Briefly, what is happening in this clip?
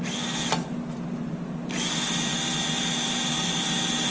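Cordless drill with a number 40 bit drilling through a nut-plate drill jig into aluminium sheet: two short bursts.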